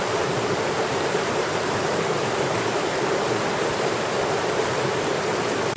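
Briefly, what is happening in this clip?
Rocky mountain headwater stream flowing: a steady wash of running water.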